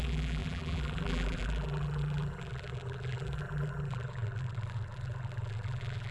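Polaris RZR side-by-side's engine running at low revs, its pitch rising and falling with the throttle as it crawls through a deep rut.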